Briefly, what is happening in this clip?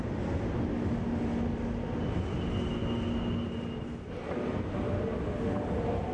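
Inclined moving walkway (travelator) running, heard from on board: a steady mechanical rumble.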